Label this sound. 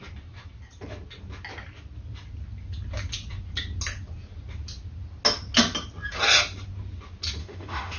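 cutlery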